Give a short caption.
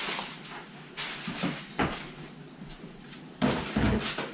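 Kitchen handling noises.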